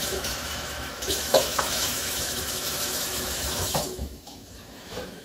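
Kitchen faucet running into a stainless steel sink as a measuring cup is filled with water, shut off about three and a half seconds in.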